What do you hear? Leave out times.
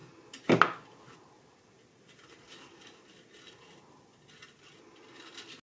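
Craft wire being wound by hand around a wire cross armature: soft metallic clicks and rustles.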